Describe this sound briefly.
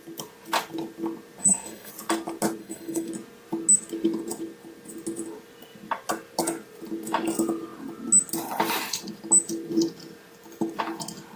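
Small irregular clicks and taps of metal multimeter probe tips against the solder joints and component leads of a switch-mode power supply board, during a diode check of its rectifiers. A faint steady low hum sits underneath.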